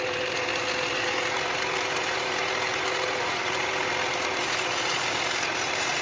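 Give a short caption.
Wood lathe running steadily while a hand-held turning chisel cuts a spinning wooden bench leg: an even motor hum mixed with the scraping hiss of the tool on the wood.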